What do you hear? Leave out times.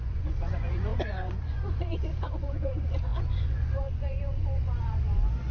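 Steady engine and road rumble of an open-top double-decker tour bus heard from its upper deck.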